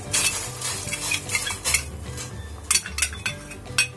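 Steel spoon scraping and clinking against a stainless-steel bowl as pounded spice mixture is knocked out into a pot of boiling water. The sound comes as a run of short, irregular scrapes and taps.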